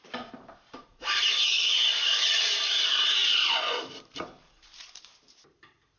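Hand plane taking a long stroke along a wooden board: a steady shaving hiss lasting about three seconds that tails off, after a short scrape. A sharp knock follows the stroke.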